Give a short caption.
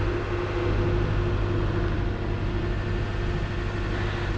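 Tow truck's engine idling steadily with a low, even hum.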